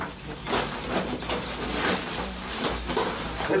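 Scattered light knocks and scrapes of fir sawdust being scooped from a sack and spread by hand over a fire pit to kindle it, a few spaced a second or so apart.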